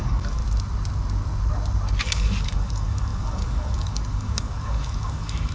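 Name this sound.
firewood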